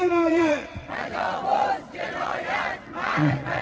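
A man shouts a protest slogan through a PA loudspeaker. About a second in, the crowd chants it back in unison, many voices together in several swells.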